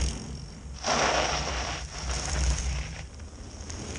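Mountain bikes riding past close to the camera: knobby tyres crunching and rolling over the gravel trail, loudest in two rushes between about one and three seconds in, over a low steady rumble.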